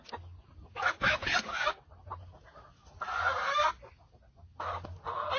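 Chicken squawking in three loud bursts, each under a second long, about a second and a half apart.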